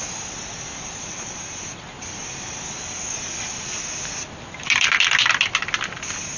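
Aerosol spray-paint can hissing in short passes with brief stops between them. A bit past halfway comes a loud burst of rapid rattling clicks lasting about a second, then the spray hiss resumes.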